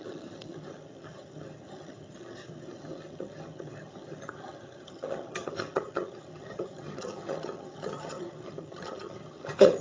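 Small metallic clicks and scrapes of a hand tool loosening the screws that hold the fuel tank on a Briggs & Stratton vacuum jet carburettor. The sound is light handling noise at first, then a busier run of quick clicks from about halfway in.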